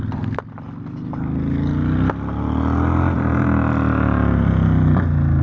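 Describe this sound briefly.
Engine of another rider's small off-road vehicle coming closer.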